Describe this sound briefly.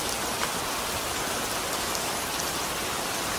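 Steady rain falling: an even hiss with scattered sharp ticks of single drops.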